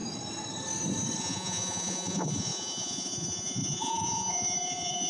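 Senseki Line electric train running into the platform, its wheels and brakes squealing in several high steady tones at once, with lower squeal tones joining about two-thirds of the way through. A single thud about halfway in.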